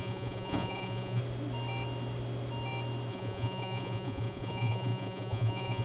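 Simulated patient monitor giving a short two-note beep about once a second, in step with a heart rate of about 61, over a steady low hum. The regular pulse beep is the sign of a restored perfusing rhythm after the resuscitation.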